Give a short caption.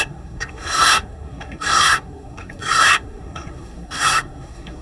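Round file rasping across the 5160 spring-steel knife blank clamped in a vise, cutting a notch at the base of the blade. After a single stroke early on.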